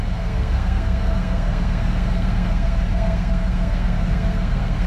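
Nissan Y62 Patrol's 5.6-litre V8 idling, a steady low rumble.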